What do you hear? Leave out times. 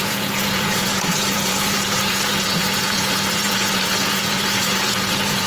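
Minced pork frying in curry paste and oil in a frying pan, sizzling steadily as two wooden spatulas stir and break it up, with a few sharp knocks of the spatulas against the pan. A steady low hum runs underneath.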